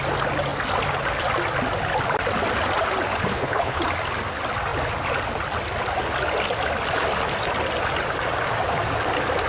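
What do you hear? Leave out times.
Shallow river running over rocks, with water pouring and dripping off the paddles of a turning bamboo water wheel.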